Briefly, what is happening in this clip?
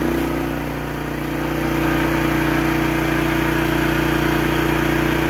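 Gas engine of a Mi-T-M 4000 PSI pressure washer running steadily, with the hiss of its water spray over it, while it burns off the oil left in the cylinder after it locked up with fluid.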